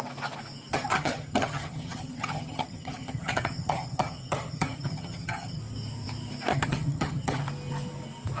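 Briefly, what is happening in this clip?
Small plastic toy pieces being handled: irregular clicks and taps.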